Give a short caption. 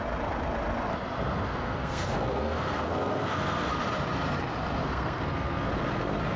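Heavy trucks driving off, diesel engines running steadily. Short truck horn blasts cut through.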